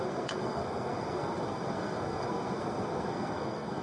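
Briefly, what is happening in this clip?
Steady rushing of a flowing river.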